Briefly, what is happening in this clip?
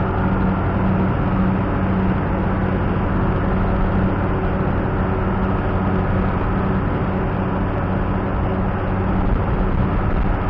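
Loud, steady drone of a running engine with a deep even hum, like the noise inside an engine room.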